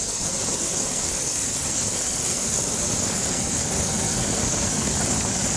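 Light turbine helicopter running on the ground: a steady high-pitched engine whine over a constant rushing noise.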